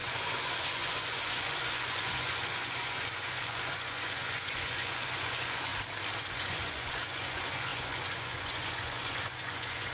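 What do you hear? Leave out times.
Chicken manchurian gravy sizzling steadily on a hot cast-iron sizzler plate, an even hiss with a faint low hum beneath it.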